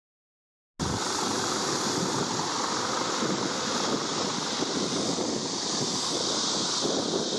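Dead silence for just over a second, then steady outdoor ambient noise sets in suddenly: an even hiss with a rough low rumble, like wind on the microphone and moving water.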